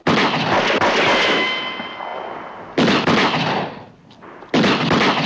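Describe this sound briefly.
Pistol gunfire in a shootout, each loud shot trailing off in a long echoing decay.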